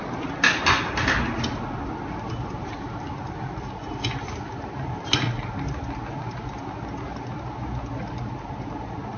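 Homemade magnet engine running, its flywheel spinning, driven by a small 12 V electric motor: a steady low hum with a few scattered sharp clicks and ticks, the loudest about half a second in.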